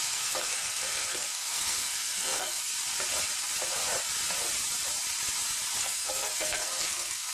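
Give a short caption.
Steamed rice sizzling steadily in hot oil in a frying pan as it is stirred and tossed with a spatula, with scattered scrapes and taps of the spatula against the pan.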